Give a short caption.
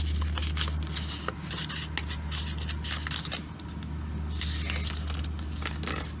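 Origami paper being folded by hand.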